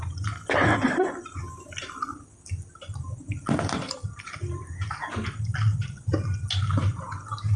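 Raw pointed gourd (potol) being bitten and chewed: a sharp crisp crunch about four seconds in, then a few fainter crunches of chewing.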